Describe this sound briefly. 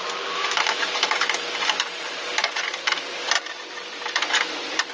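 Ratchet wrench clicking in quick runs, with metal clinks, as nuts are run onto the studs of an aluminium tailgate trim panel from inside the tailgate.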